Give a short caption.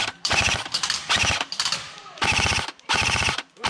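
Airsoft rifle firing full-auto in short bursts.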